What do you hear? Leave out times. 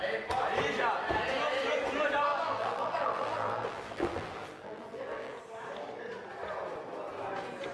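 Men shouting and calling out around a grappling match.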